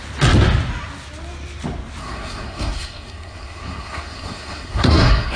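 Two loud slaps of an aikido uke's breakfalls on tatami mats, a body and arm striking the mat as each throw lands, about four and a half seconds apart.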